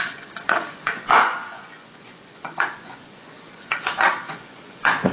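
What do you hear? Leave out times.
Interlocking wooden boards of a sashimono-style joined stand knocking and clacking together as they are slid into their slots and fitted by hand. The knocks come at irregular intervals.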